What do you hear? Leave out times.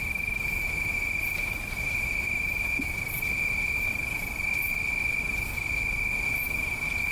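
Cicadas droning as one steady high-pitched whine.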